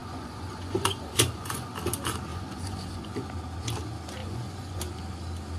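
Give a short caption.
Light clicks and taps of multimeter test probes and fingers on a circuit board's solder pads.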